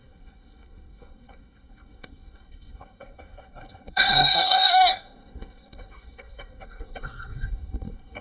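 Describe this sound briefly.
Fayoumi and baladi chickens clucking softly and scratching, with a few short warbling calls.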